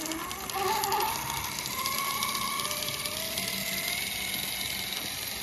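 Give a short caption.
Radio-controlled scale crawler truck's electric motor and gears whining, the pitch rising and falling as the throttle changes.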